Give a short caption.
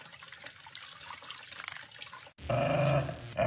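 A thin stream of tap water running faintly.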